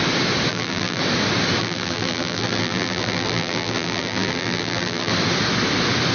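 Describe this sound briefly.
Muddy flash-flood river water rushing and churning over a weir and its banks: a steady, loud, unbroken rush of water.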